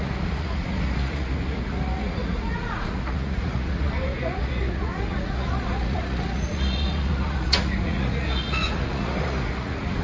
Erling Rd., Xiaogang Dist. - Traditional Market
In the corner, Traffic Sound, Cries of street vendors, Traditional Market